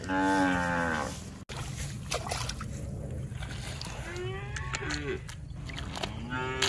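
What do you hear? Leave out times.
Cattle mooing.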